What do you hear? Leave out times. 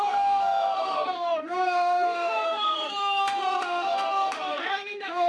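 Men yelling in celebration of a goal.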